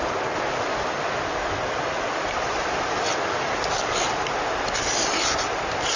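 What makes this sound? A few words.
scraping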